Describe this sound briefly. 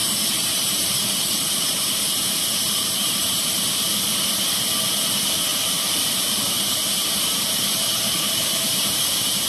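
A horizontal band sawmill running steadily, with a continuous loud machine noise and hiss.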